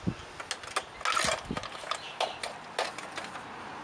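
Metal hand tool clicking and clinking against a VR6 engine cover and its fastener. A cluster of clatter comes just over a second in, followed by a few single sharp clicks.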